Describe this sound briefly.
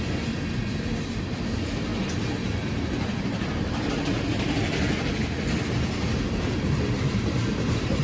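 Tank cars of a slow freight train rolling past, a steady low rumble of steel wheels on the rails.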